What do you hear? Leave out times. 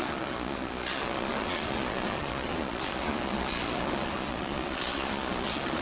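Soviet-built Em-501/Ema-502/Emkh-503 metro train pulling away and gathering speed.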